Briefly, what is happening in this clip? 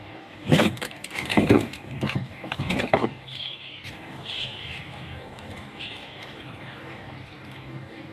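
Outdoor ambience.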